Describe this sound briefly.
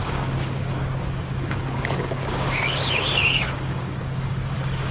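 Sea water washing against shoreline rocks with wind on the microphone and a steady low hum, broken by several short high whines that rise and fall in pitch.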